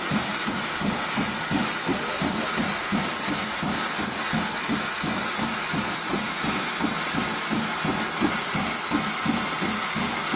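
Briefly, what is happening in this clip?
Steam locomotive giving off a steady, unbroken hiss of escaping steam.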